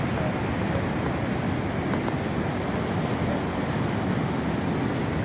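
Steady sea surf on the beach mixed with wind noise on the microphone, an even wash of sound with no distinct events.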